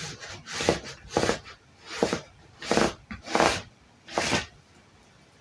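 Tailor's chalk drawn across denim fabric in about seven short rasping strokes, marking a cutting line.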